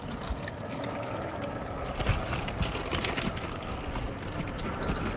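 1/10-scale Traxxas TRX-4 RC crawler driving over loose rocks: stones crunching and clattering under the tyres over a faint steady whine from its electric motor and gears, with sharper knocks about two and three seconds in.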